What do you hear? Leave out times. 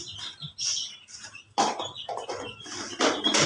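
Birds chirping on and off in short high calls, mixed with rustling and light knocks of a plastic jar and a plastic sheet being handled.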